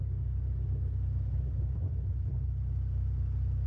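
Steady low rumble of a moving motor vehicle, engine and road noise, heard from a vehicle pacing alongside road cyclists.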